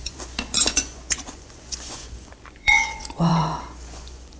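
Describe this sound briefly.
Eating sounds: small clicks of cutlery and chewing.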